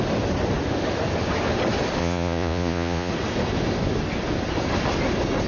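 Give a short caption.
Loaded coal cars of a long freight train rolling steadily past: a continuous rumble of steel wheels on rail with rhythmic clicking over the rail joints.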